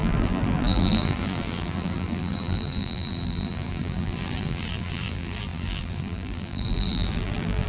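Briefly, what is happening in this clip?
Road and engine noise inside a moving vehicle's cabin, a steady rumble.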